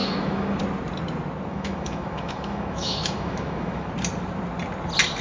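Small metallic clicks and snips of cutting pliers stripping insulation from the wires of a vacuum cleaner power cable, with a quick cluster of louder clicks near the end.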